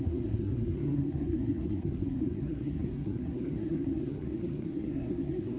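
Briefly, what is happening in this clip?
Airliner's jet engines running at low taxi thrust, heard from inside the passenger cabin as a steady rumble with a faint steady hum above it.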